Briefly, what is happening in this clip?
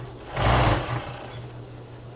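Industrial four-thread overlock machine (serger) overcasting a fabric edge.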